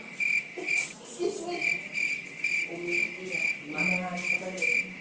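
Cricket chirping: a steady run of short, high chirps, about two a second.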